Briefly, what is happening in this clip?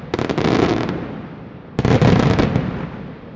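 Aerial firework shells bursting.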